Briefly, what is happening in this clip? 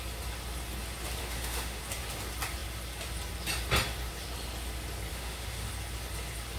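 Butter sizzling steadily on a hot grill as burger buns toast, with a few brief light knocks scattered through.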